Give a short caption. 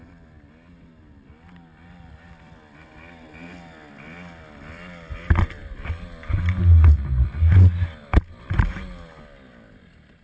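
Small Parsun outboard motor running on an inflatable dinghy, its pitch wavering up and down in a steady rhythm.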